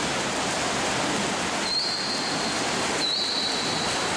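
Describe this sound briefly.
Steady dense noise of several swimmers splashing through a freestyle race, with echo from the indoor pool hall.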